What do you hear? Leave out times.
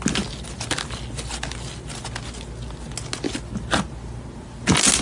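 Thick yellow slime being pressed and stretched by hand, giving short crackly, squelching bursts.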